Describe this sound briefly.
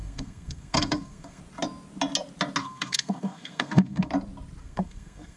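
Steel vice grips (locking pliers) clamped on a small steel tab, clicking and clanking irregularly against the metal as they are worked and twisted. The grips knock against the bull bar as they rotate, so the tab will not bend.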